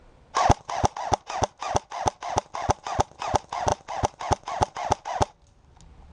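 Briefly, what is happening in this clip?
Airsoft guns firing: spaced single shots.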